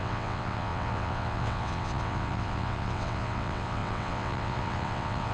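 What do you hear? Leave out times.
Steady hum of the International 4300 ambulance's diesel engine idling, heard inside the closed rear patient compartment, with an even hiss over it.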